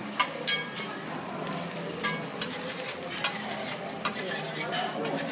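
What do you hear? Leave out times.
A metal spatula and fork clinking and scraping on a steel teppanyaki griddle while an egg fries on it. There are several sharp clinks.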